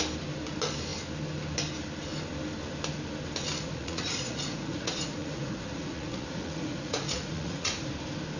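Metal spoon scraping and tapping on a plate and the rim of a metal pressure cooker as chopped cauliflower stems and potato pieces are pushed into the cooker, giving scattered clinks and scrapes. A steady low hum runs underneath.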